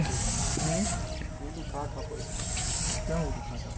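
Paint spray gun fed by an air compressor, triggered in two short bursts of compressed-air hiss, each under a second long, about two seconds apart.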